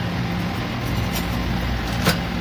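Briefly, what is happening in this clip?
A few sharp metal clicks as a small metal ring cup and utensil knock against a stainless steel saucepan while donut dough is lowered into hot oil, over a steady low hum.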